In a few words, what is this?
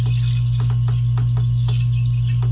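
pouring water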